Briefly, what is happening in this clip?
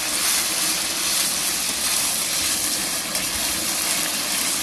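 Diced chicken deep-frying in hot oil in a wok, sizzling steadily as it is stirred with a metal skimmer, over the steady noise of a 100,000 BTU gas wok burner running at full flame.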